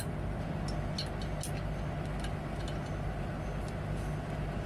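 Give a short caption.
Steady low engine hum, with scattered light metallic clicks and taps from hand work at a truck's rear wheel hub and spindle.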